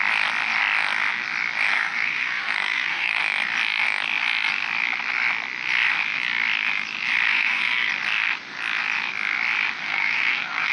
Title: 202006221842 Frogs in a Rice Paddy by a Road
Date: 202006221842
Recorder: Sound Devices MixPre-6 mk1
Microphone: Davinci Head mk2
Technique: Binaural Stereo
Location: Sakamoto, Shiga, Japan
GPS: 35.075152, 135.871114
Content: binaural, head, hrtf, frog, road, wind, rice, field, paddy, japan, old man, children, cars, traffic, ambiance, 2020, summer, sakakmoto, shiga, kansai
滋賀県, 日本 (Japan)